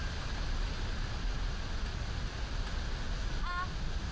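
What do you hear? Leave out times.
Wind buffeting the microphone.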